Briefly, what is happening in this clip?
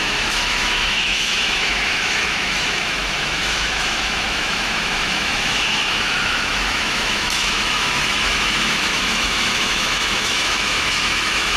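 Go-kart engines running without a break during an indoor kart race: a steady, loud mechanical din with a few brief rises.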